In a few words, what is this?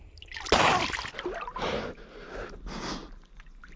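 breathing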